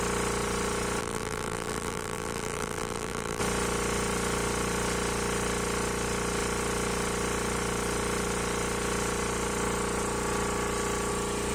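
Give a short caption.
Hatlapa W 220 piston air compressor running steadily under test: a loud, even mechanical clatter over a constant hum.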